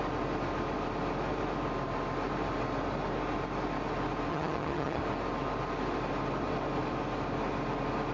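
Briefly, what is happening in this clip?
John Deere 7920 tractor's six-cylinder diesel engine running steadily at a constant speed, a continuous drone that never changes.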